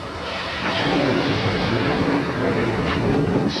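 Heavy rain with a low rumble of thunder, a storm sound that starts abruptly and runs on steadily.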